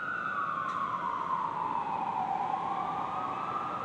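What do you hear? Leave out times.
Siren on a 2007 Spartan Gladiator/Smeal fire truck wailing.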